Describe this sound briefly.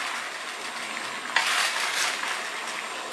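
Water boiling steadily in a glass pot, with a few sudden louder splashes as whole scored tomatoes are lowered into it to blanch.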